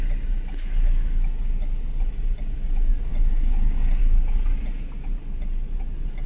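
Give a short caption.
Low rumble inside the cab of a Ford Ranger pickup driving slowly.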